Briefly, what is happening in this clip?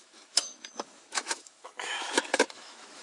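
Scattered light clicks, taps and scraping of a marking tool on the metal console bracket and the plastic console around it.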